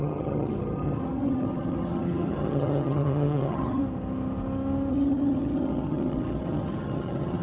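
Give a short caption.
LS V8 in a 1972 Chevrolet Monte Carlo accelerating hard, heard from inside the cabin.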